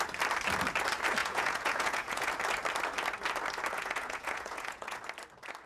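A group of people clapping, breaking out suddenly as applause for a successful ring toss, then thinning out and cutting off near the end.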